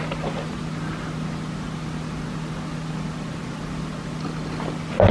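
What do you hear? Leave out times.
Leather trainers handled and turned in the hands, with faint rustles over a steady low hum.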